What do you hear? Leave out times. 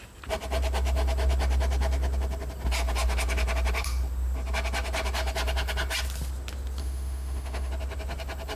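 Hand tools scraping and rubbing on leather.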